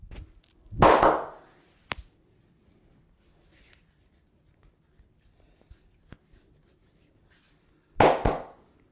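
Barber's open-hand slaps in a head massage: two loud double slaps, one about half a second in and one near the end, with a single sharp click in between.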